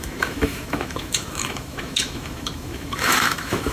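Close-up chewing and biting of crispy fried food, with scattered sharp crunchy clicks, the loudest about two seconds in, and a longer crunch near the end.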